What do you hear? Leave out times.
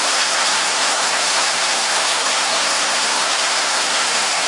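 Combine harvester running steadily: a loud, constant engine drone with a steady hum that does not change.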